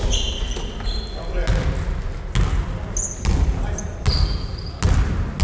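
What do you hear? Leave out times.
A basketball bouncing on a wooden gym floor during play, with voices echoing in the hall.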